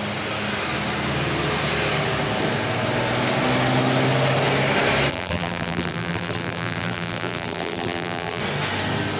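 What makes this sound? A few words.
vehicle engine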